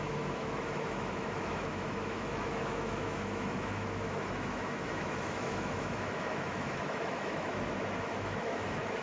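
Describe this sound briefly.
Engine of an amphibious Duck tour vehicle running steadily as it cruises on the lake, a constant drone with a steady hum and rushing noise.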